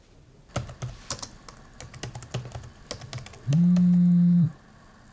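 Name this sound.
smartphone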